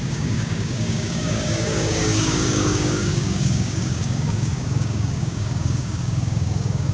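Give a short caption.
Steady low rumble.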